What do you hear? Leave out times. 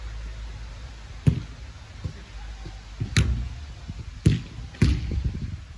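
Footballs being kicked and struck on an artificial pitch.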